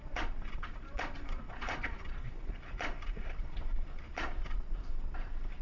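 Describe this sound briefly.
Airsoft pistol firing single shots.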